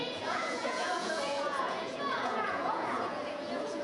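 Children's voices talking, high-pitched, in a large hall.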